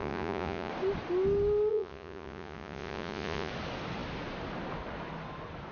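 Surf washing on the beach, with wind buffeting the microphone. About half a second in, a brief loud tone, a short blip and then a note held for about half a second, sounds above it.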